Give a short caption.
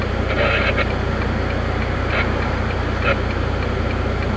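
Vehicle engine heard from inside the cab, running low and steady.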